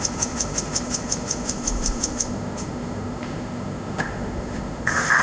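Fine-mesh stainless sieve tapped and shaken to sift powdered sugar and toasted flour into a bowl: a quick, even run of light rattling taps, about seven a second, that dies away about two seconds in. Near the end come a few louder scrapes.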